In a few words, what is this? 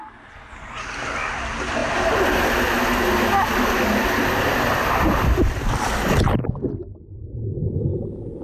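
water slide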